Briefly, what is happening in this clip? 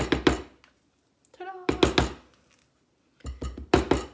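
A kitchen utensil knocking and scraping mashed potatoes into a plastic batter dispenser, clattering against the containers in four short runs of quick taps.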